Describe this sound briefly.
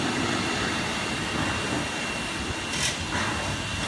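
Steam locomotive moving slowly off a turntable.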